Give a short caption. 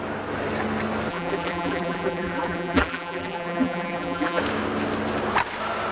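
Rackets striking a shuttlecock during a badminton rally.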